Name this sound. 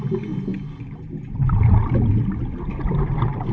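exhaust bubbles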